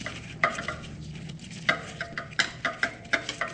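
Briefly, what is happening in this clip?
Hand tools clicking and clinking against metal in a car's engine bay during spark plug work.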